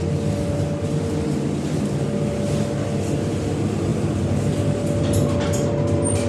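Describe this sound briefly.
Steady hum of a ThyssenKrupp traction elevator car's fan and machinery, heard inside the car while it stands at a landing.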